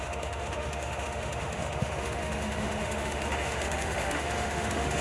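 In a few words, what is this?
diesel locomotive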